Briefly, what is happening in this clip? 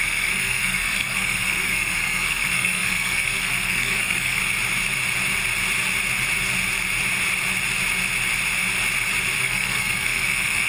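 Cessna 182's six-cylinder piston engine and propeller droning steadily in level cruise flight, heard from on board the aircraft; loud and unchanging throughout.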